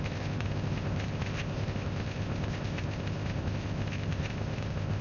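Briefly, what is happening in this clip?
Boeing 737-800's CFM56 turbofan engines heard from inside the cabin, spooling up for takeoff.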